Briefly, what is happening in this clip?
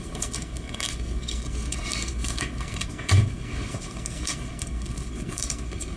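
Clicking and ticking of rigid plastic card top loaders and sleeves being handled.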